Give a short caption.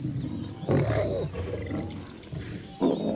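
Lions feeding on a buffalo carcass, growling low and rough.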